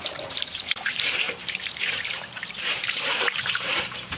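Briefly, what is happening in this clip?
Water sloshing and splashing in a metal basin as hands scrub and lift water snakes with a plastic scrubber. It comes in uneven bursts with short pauses and a few sharp clicks.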